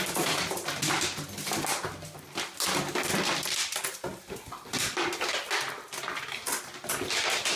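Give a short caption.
Dogs chewing and shaking empty plastic water bottles: the thin plastic crinkles and crunches in repeated bursts, with short pauses between.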